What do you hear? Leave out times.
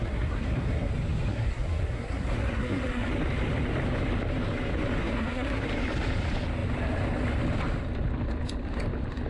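Wind buffeting the microphone of a camera on a mountain bike riding a dirt road: a loud, steady low rumble.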